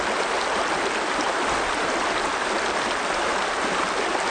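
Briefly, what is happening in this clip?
Shallow stream rushing steadily over rocks and stones in small rapids.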